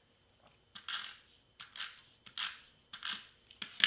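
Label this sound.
tape runner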